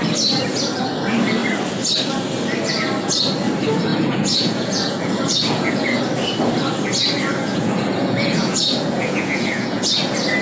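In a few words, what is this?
bird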